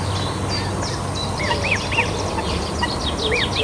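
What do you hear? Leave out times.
Mallard ducklings peeping in quick runs of short high calls, with the hen's soft low quacks among them, over a steady low hum.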